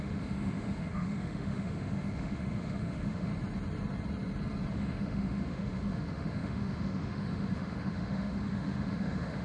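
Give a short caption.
Chiba Urban Monorail suspended electric train running along its elevated guideway and moving away.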